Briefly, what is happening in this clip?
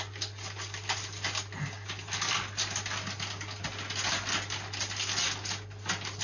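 Thin plastic bag crinkling and rustling in the hands as it is unwrapped.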